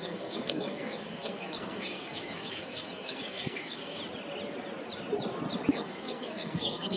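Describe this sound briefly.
Blue-tailed bee-eaters calling: a busy, overlapping chorus of short, rapidly repeated high chirps and rolling trills from several birds.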